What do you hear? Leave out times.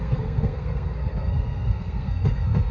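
Amtrak California Surfliner bilevel passenger cars rolling past, a steady low rumble of wheels on rail.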